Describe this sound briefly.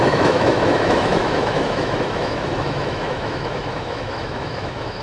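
CSX freight train cars rolling past on the rails.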